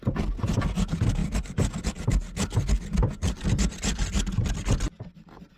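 Cabbage being grated on a stainless-steel box grater: quick, repeated scraping strokes that stop suddenly about four and a half seconds in.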